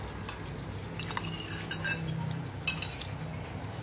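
Metal spoons clinking and scraping against ceramic plates and bowls as people eat, about six sharp clinks scattered irregularly.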